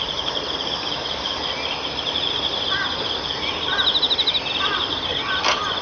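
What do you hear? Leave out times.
Outdoor ambience.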